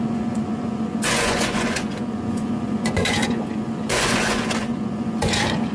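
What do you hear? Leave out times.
Electric pot (電鍋) steaming as it cooks, giving irregular bursts of steam hiss and sputter over a steady low hum.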